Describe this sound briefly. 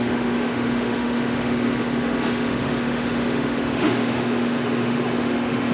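A steady mechanical hum with a faint hiss, unchanging, with a few faint ticks.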